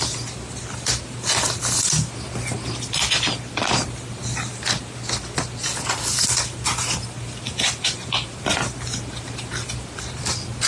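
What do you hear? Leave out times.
Trading cards being handled and slipped into soft plastic sleeves: scattered light plastic rustles and clicks.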